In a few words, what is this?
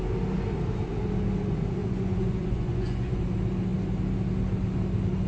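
engine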